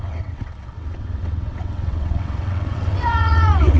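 Polaris side-by-side utility vehicle's engine running with a low pulsing rumble that grows louder as the camera reaches it. About three seconds in, a voice gives one long cry that falls in pitch.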